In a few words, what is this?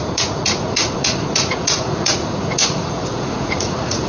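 strainer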